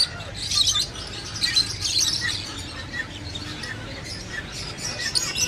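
Caged pet birds chirping, many short high tweets overlapping, over a low steady hum.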